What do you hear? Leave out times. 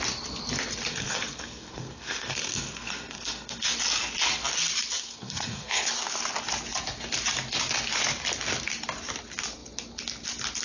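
Foil Pokémon card booster pack crinkling and tearing as it is pulled open by hand, in irregular rustles and crackles.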